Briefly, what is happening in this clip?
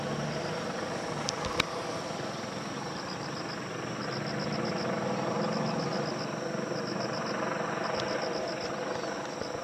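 Helicopter overhead, a steady rumble with a wavering low hum, while crickets chirp in rapid repeated pulses.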